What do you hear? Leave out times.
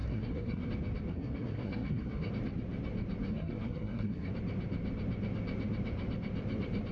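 Tugboat's diesel engines running hard as it works the cargo ship off the berth: a steady low rumble with a constant whine over it.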